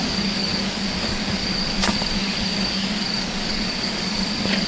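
Insects trilling steadily on one high note over a low steady hum, with one sharp snap about one and a half seconds in and a couple of fainter ticks later.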